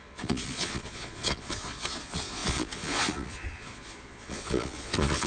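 Cardboard box being handled: irregular rustling and scraping of the cardboard, with two sharp knocks near the end.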